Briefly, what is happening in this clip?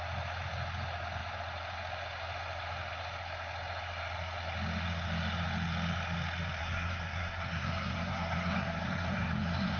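Sonalika DI-50 RX tractor's diesel engine running steadily under load while it pulls a rotary tiller through dry soil.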